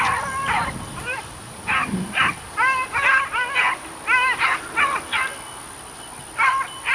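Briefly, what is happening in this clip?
Beagles baying on a rabbit's trail: bursts of short, high yelps.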